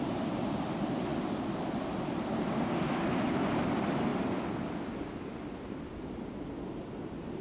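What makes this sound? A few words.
wind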